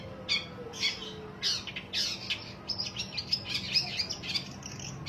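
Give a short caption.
Long-tailed shrike calling in a dense, nearly unbroken run of short, scratchy notes, a territorial challenge aimed at a rival. A few lower gliding notes sound beneath it now and then.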